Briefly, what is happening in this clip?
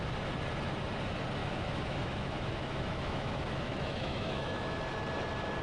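Steady in-flight cabin noise of a tour helicopter: engine and rotor running, with a faint steady whine over the noise.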